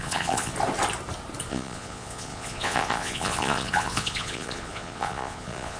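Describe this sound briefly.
Water dripping into a glass bowl as steamed cauliflower is wrung out in a cloth towel: faint, irregular drips and splashes.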